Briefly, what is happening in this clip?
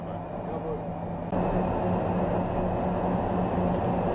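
Cabin drone of a Piper Cheyenne's twin turboprop engines and propellers heard inside the cockpit in flight.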